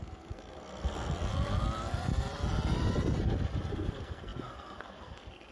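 Talaria Sting electric dirt bike's motor and drivetrain whining while riding, the pitch rising as the bike speeds up to about two and a half seconds in and then falling as it slows, with a low rumble underneath that is loudest in the middle.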